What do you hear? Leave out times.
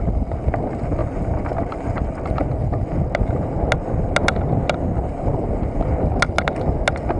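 Mountain bike riding fast down a dirt forest trail: wind buffeting the handlebar-mounted microphone and tyres rumbling over the dirt, with sharp rattles and clicks from the bike over bumps.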